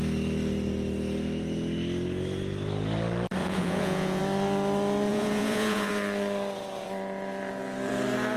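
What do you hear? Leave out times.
Motorcycle engines, several bikes one after another, each revving up through the gears as it rides through a hairpin bend, the pitch climbing and dropping with each shift. The sound cuts abruptly from one bike to the next several times.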